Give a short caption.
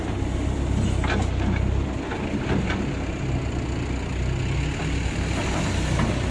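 Kobelco hydraulic excavator's diesel engine running, its note rising and falling as the bucket digs soil, with a few sharp knocks from the bucket and arm.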